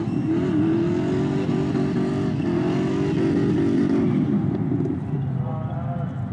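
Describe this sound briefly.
A car engine revving hard.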